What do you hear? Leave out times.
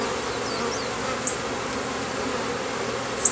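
Honeybee swarm buzzing around and into a swarm-trap box, a steady dense hum of many wingbeats. A few brief ticks stand out now and then.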